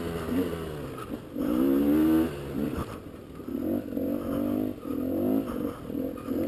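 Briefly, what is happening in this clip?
Dirt bike engine revving up and down again and again as the rider opens and closes the throttle.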